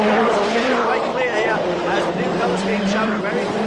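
Rallycross cars' engines revving hard as they race through a corner, their pitch stepping up and down with the throttle and gear changes.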